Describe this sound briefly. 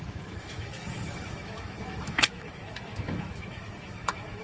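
Steady low rumble of street traffic.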